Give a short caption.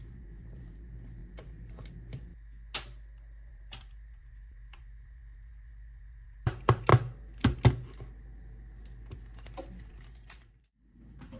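Kitchen baking sounds: a utensil stirring and tapping in a glass mixing bowl, with light clicks and scrapes.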